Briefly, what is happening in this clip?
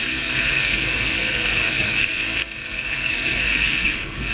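A quad's engine running under throttle, heard through a helmet-mounted camera.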